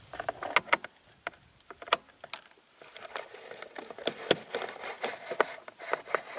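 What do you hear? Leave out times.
A screwdriver turning out the screws of a chainsaw's plastic top cover, with irregular metal clicks, rattles and scraping as the tool and cover are handled.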